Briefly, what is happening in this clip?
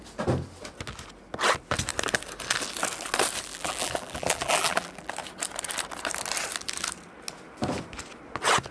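Plastic and foil wrapping on a hobby box of trading-card packs being torn open and crumpled by hand: a long string of irregular crinkles and rustles.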